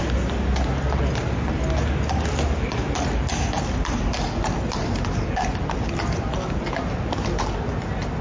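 Shod hooves of a black cavalry horse clip-clopping at a walk on stone paving, a steady run of sharp hoofbeats that is loudest about halfway through as the horse passes close.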